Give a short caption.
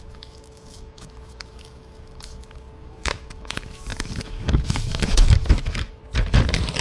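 Paper phone packaging being torn and crumpled by hand.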